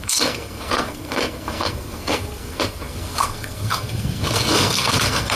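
A bite into a dense kettle-cooked potato chip, a sharp crunch, followed by crunchy chewing at about two crunches a second.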